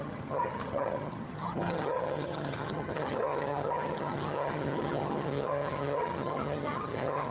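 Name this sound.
dog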